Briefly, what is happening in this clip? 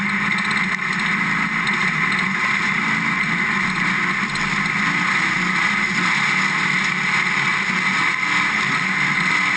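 Dirt-track race car's engine running hard at racing speed, heard loud from inside the car. The note stays nearly steady, with small rises and falls in pitch through the turns.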